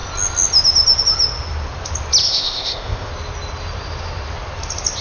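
Songbirds singing in a forest: a quick trill of repeated high notes at the start, a falling call about two seconds in and another near the end, over a faint low rumble.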